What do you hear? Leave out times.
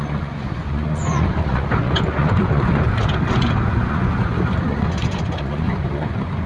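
Moving road vehicle heard from inside the cabin: a steady low engine hum and road noise, with a few short rattles or knocks.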